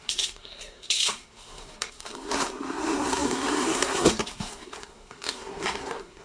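Box cutter slicing through the packing tape and kraft-paper wrapping of a parcel: a steady scraping cut for about two seconds in the middle, with scattered clicks and paper rustles before and after it.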